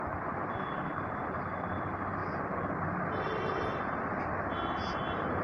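Steady background noise, a low hiss and rumble, with a few faint, brief high-pitched tones about a second, three and a half and five seconds in.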